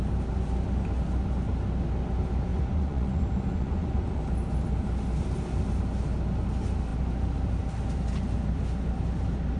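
Steady low rumble of a moving road vehicle, heard from inside its cabin.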